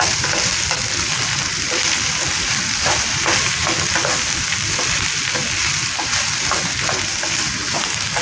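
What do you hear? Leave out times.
Sliced okra with peanuts and onions sizzling steadily in hot oil in a frying pan, stirred with a wooden spatula that gives scattered light taps and scrapes against the pan.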